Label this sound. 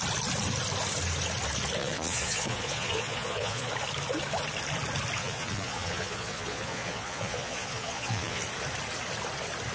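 stream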